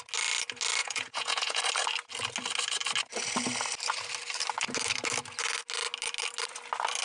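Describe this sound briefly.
Hand gouge carving a round recess into a maple board: a rapid, dense run of scraping, cutting strokes as chips are shaved out.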